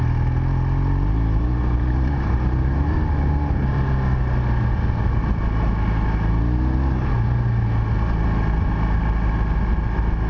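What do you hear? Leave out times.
BMW R1200 GS flat-twin boxer engine running under way, its note dipping and rising with throttle changes a few times, over a steady rush of wind and road noise.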